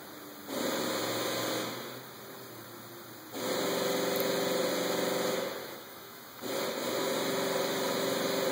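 Ford's electric fuel pump humming, coming on three times with short pauses between as the scan tool cycles it to build fuel rail pressure for an injector flow test.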